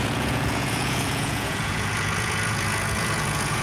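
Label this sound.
tractor engine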